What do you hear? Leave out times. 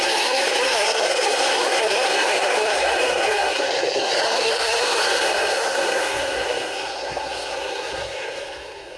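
Heng Long 1:16 RC M26 Pershing tank running over gravel: a steady mechanical whine from its drive gearboxes mixed with the rattle of its tracks.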